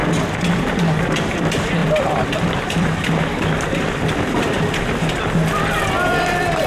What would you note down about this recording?
runners on kottbuser damm, berlin